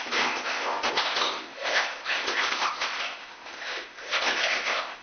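Latex modelling balloons squeaking and rubbing against each other as they are twisted by hand, in a run of quick squeaks that dies down near the end.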